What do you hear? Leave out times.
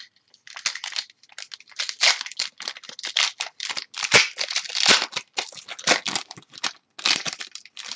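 A foil trading-card pack being torn open and the cards handled, with crinkling wrapper and cards sliding and flicking against each other.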